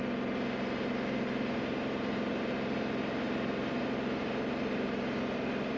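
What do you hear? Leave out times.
John Deere compact tractor's diesel engine running steadily, heard from the operator's seat.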